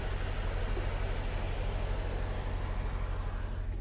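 Semi truck's diesel engine idling with a steady low hum, heard from inside the cab, under a hiss from outside that slowly fades. About four seconds in there is a single sharp click, after which the hiss drops away.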